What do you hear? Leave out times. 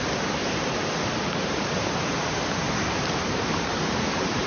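Steady rush of running water.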